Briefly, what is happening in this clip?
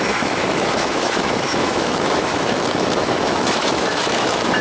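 Diesel locomotives of a freight train passing close by, engines and wheels rumbling steadily.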